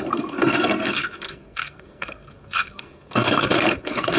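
Plastic Trackmaster toy engines and trucks being handled and set down on a wooden table: irregular clicks and clatters, with the busiest clatter about three and a half seconds in.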